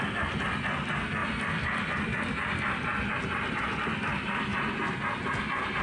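Steam-exhaust chuffs from the ESU LokSound V4 sound decoder in a Bachmann OO-gauge GWR 45xx Prairie tank model, a quick, even beat as the locomotive runs steadily.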